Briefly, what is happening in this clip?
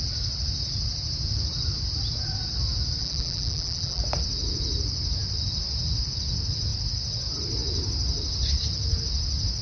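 A steady, high-pitched chorus of crickets and other field insects, with a low rumble underneath.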